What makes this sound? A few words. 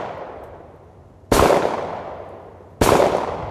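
pistol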